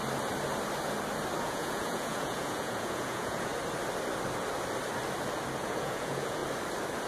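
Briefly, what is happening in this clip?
Fast river rapids: a steady, unbroken rush of whitewater over rocks and a low weir.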